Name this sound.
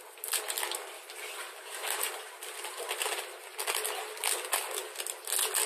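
plastic packet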